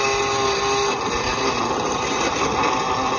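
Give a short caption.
Greenworks 80V cordless brushless tiller running, its electric motor whining steadily as the tines churn through soil and thick tree roots.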